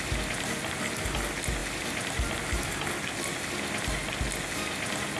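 Sliced pork belly frying in hot rendered fat in a pan with chili, giving a steady sizzling hiss. A few soft low thumps come through it at intervals.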